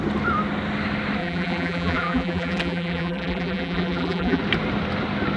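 Car driving slowly, heard from inside: a steady engine hum with road and wind noise. A few short chirps sound over it.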